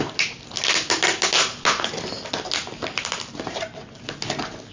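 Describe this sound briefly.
Cardboard mailing box being pried open by hand.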